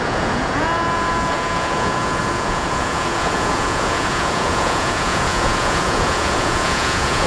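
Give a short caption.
Wind rushing over the onboard camera of a flying radio-controlled airplane.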